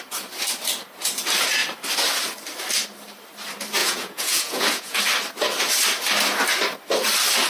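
Foam and plastic packaging of a resin 3D printer being handled and pulled at: a string of soft, irregular rustles, scrapes and small clicks.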